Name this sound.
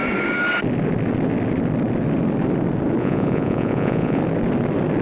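rocket engine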